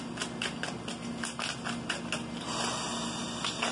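A tarot deck being hand-shuffled: a quick, uneven run of soft card slaps and flicks, with a brief rustle of cards sliding together about three seconds in.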